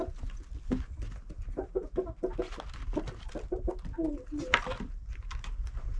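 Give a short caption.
Domestic hens and roosters clucking among themselves while they feed.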